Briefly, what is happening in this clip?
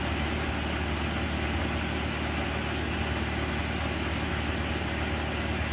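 Genie S-85 telescopic boom lift's engine running steadily at a low, even speed.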